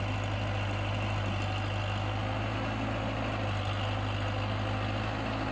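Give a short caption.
Diesel engine of a Case 580D backhoe loader running steadily with a deep hum, swelling a little now and then as the rear backhoe arm works in the ditch.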